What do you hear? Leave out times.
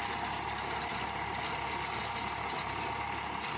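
Eicher 548 tractor's three-cylinder diesel engine running steadily under load, driving a rotavator whose blades churn through the soil.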